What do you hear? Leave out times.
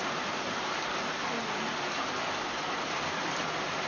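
Heavy rain pouring steadily onto trees and a wet concrete yard, a dense even hiss.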